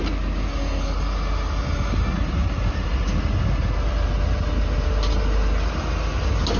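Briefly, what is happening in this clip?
Heavy diesel equipment engine running steadily, a deep low rumble, with a few sharp clicks or knocks.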